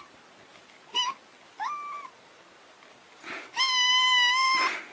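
Grey-and-white kitten meowing: a few short high meows, then one long, steady meow of about a second near the end.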